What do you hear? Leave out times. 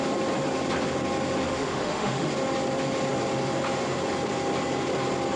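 Pemberton tourist tram running along the line at a steady speed.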